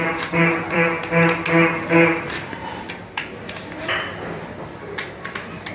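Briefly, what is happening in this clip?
Scissors snipping through stiff fusible buckram in a series of short, sharp cuts.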